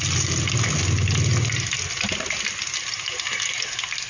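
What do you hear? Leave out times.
Breadcrumb-coated fish fingers deep-frying in a small pan of oil, the oil sizzling with many fine crackles as they finish browning.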